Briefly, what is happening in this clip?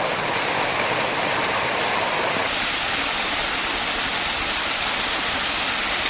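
Steady rush of a mountain waterfall spilling over rock.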